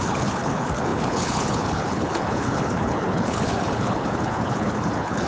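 Steady rushing wind and water noise from choppy harbour water, even throughout with no distinct events.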